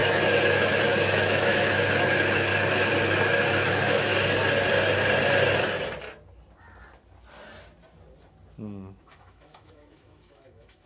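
Motor-driven chowmein noodle cutting machine running, a loud, steady mechanical whir over a low hum as the dough sheet is cut into strands. It cuts off abruptly about five and a half seconds in, leaving only faint sounds.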